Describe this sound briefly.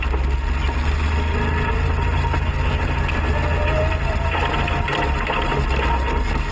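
Off-road kart's engine running as it drives over a rough gravel road, with heavy low rumble and gravel crunching and knocking under the tyres.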